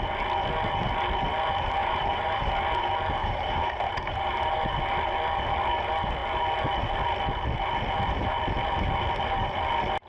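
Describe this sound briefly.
Wind and rolling noise of a Brompton folding bicycle riding fast on wet tarmac, heard through a camera mounted on the bike, with a steady hum.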